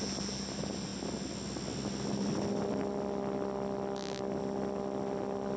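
A small DC motor spins a plastic propeller with a steady buzzing hum and a rush of air. About two seconds in, sustained droning tones join it, and a short hiss comes near the middle.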